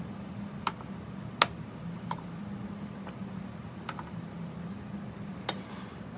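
A handful of light, sharp clicks and taps, spaced irregularly with one louder than the rest about one and a half seconds in, over a low hum.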